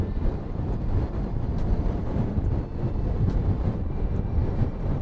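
Steady rush of wind buffeting the microphone, with road and engine noise, from a Yamaha Aerox 155 scooter cruising at highway speed.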